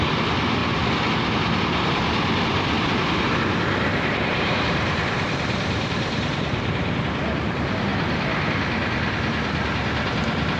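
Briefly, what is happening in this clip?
Steady din of large vehicle engines idling, buses and trucks waiting at a ferry port.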